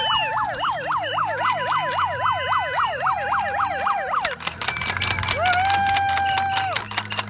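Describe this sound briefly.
Several emergency-vehicle sirens sounding together in a fast up-and-down yelp. At times a siren slides up and holds a steady wail before yelping again.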